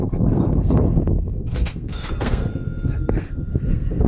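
Wind buffeting the microphone. A short bright rattle comes just before two seconds in, then a bell-like ding that rings on for about a second and a half.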